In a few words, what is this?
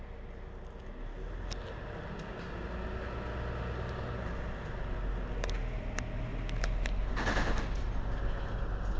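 bus engine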